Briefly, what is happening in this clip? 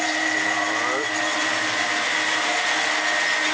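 Chester Craftsman lathe running at a constant speed, driven by a 2.6 kW three-phase induction motor fed from a variable-frequency drive: a steady machine drone with a high whine over it, unchanging in pitch.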